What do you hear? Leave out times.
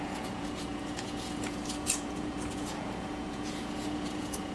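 A small knife peeling the skin off a piece of squash by hand.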